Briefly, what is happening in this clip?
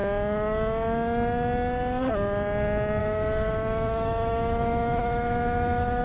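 Yamaha DT two-stroke dirt bike with a newly built engine accelerating hard through the gears.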